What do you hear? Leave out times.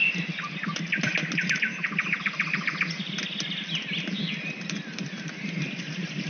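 Small birds singing in repeated trills and chirps, over the crackling and popping of a wood campfire.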